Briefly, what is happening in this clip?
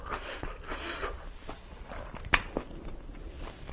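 Close-miked mouth sounds of a person chewing a crunchy raw-vegetable singju salad.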